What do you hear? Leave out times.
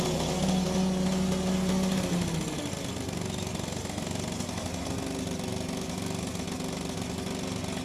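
Lawn mower engine running steadily.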